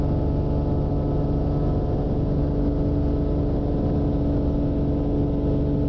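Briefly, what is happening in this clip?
Floatplane's piston engine and propeller running steadily at high power through the takeoff run and initial climb, with rushing air.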